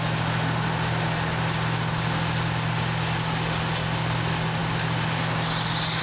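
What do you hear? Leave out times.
A steady low engine drone, typical of a fire engine running its pump, under a continuous rushing hiss of hose water and fire.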